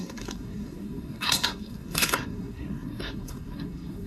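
Bites into a crispy Nashville hot fried chicken tender and chewing: two loud crunches about a second and a half and two seconds in, then softer crunches as it is chewed.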